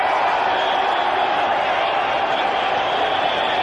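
Cricket stadium crowd cheering, a steady dense noise that carries on without a break.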